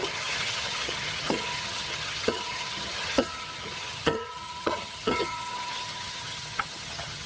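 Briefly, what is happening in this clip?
Scallops sizzling in a hot steel wok while a metal spatula stirs them, scraping and clanking against the pan.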